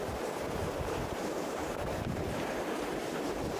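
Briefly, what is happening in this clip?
Fat-tire e-bike rolling unpowered over packed, rutted snow, with its motor dead: steady tyre noise and wind on the microphone.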